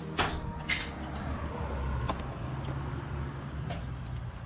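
A few sharp clicks and knocks, as of a door being handled, over a steady low hum of a car on the road.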